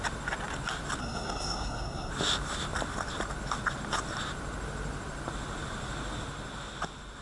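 Hockey trading cards being handled and slid through by hand: faint rustling with scattered light clicks and one sharper snap about half a second in, falling nearly silent near the end.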